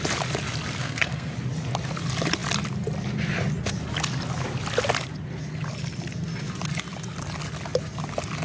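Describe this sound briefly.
Wet lumps of grey charcoal-clay paste being crumbled and squeezed by hand into a plastic tub of water, with steady sloshing and splashing and many small crackles as bits break off and drop in.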